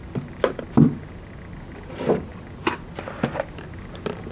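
Small hard objects being handled and set down on a tabletop: a few irregular clicks and knocks, the loudest about a second in.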